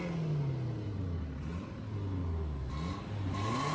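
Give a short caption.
Toyota Tacoma pickup's engine revved repeatedly, its pitch climbing and falling several times.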